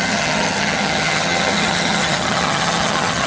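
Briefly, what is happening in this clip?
Heavy diesel semi-truck engines running at low speed as a line of antique tractor-trailers rolls slowly past, a deep, steady engine drone.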